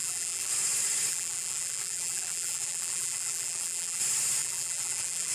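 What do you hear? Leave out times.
Steady hum with a high hiss from a small electric motor running without pause, most likely the cotton candy machine's spinner motor.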